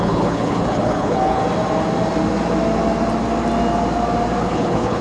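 Limited-express electric train moving slowly at the platform, its electric drive giving a steady whine whose tones drift slowly in pitch over a low hum.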